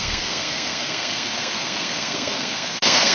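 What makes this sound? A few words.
waterfall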